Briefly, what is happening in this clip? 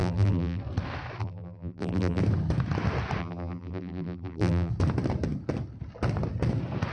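Aerial fireworks shells bursting in a dense volley of many overlapping bangs.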